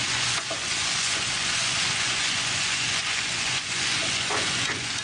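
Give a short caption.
Shredded chicken and vegetables sizzling in a frying pan as they are stirred and tossed with metal tongs, with scattered clicks and scrapes of the tongs against the pan.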